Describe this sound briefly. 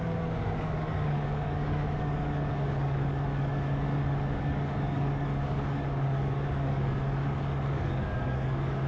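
1979 Scorpion TKX 440 Whip snowmobile's two-stroke engine running under load as the sled breaks trail through deep snow, heard from the hood.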